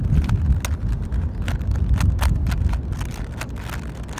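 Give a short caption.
3x3 puzzle cube being turned by hand.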